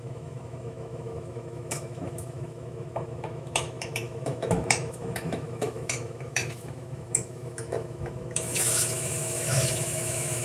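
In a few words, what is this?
water tap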